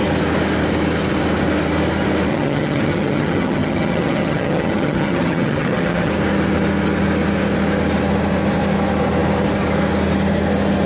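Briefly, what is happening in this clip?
Thai-built rice combine harvester running steadily while harvesting, a constant engine hum.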